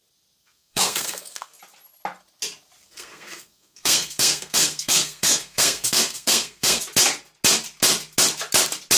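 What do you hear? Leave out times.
A loud sharp crack with a short crackling clatter.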